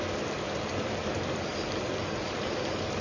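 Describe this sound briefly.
A malpua deep-frying in hot Dalda ghee in a kadhai: a steady sizzle of bubbling fat, flecked with fine crackles.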